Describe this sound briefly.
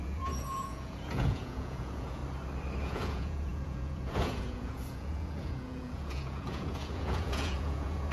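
Peterbilt 320 automated side-loader garbage truck running at the curb on its natural-gas engine, a steady low hum, while its arm works a cart.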